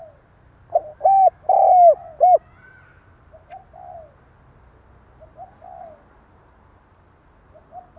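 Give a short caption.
Spotted dove cooing in its stuttering style.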